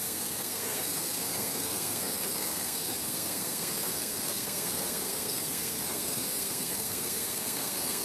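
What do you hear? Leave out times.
Steady, loud hiss and rush of factory machinery noise, even throughout, with no distinct knocks or rhythm.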